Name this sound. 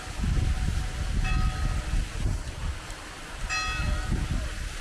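church bell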